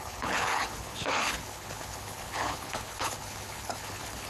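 Chopped red onions sliding off a plastic cutting board into a pan of hot oil and goat meat: two short rustling sizzles as they tumble in, then a fainter one and a few light clicks.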